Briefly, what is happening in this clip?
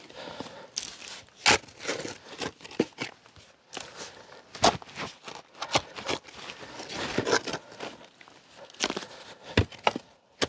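Shovel digging in stony soil: irregular scrapes and knocks of the blade against earth and stones, with clods and stones being thrown.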